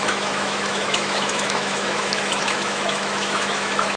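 A steady trickle of water falling from a clear Y-shaped splitter nozzle onto wet rockwork in an aquaterrarium, with faint scattered drips, over a low steady hum.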